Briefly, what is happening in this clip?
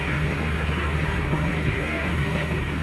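A boat's engine running steadily with a low hum, under a constant rush of wind and water.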